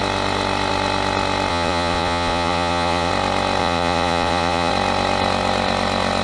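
Cordless 20V tire inflator's compressor running steadily as it pumps up a football through a ball needle, the pressure climbing toward its 8 psi ball preset.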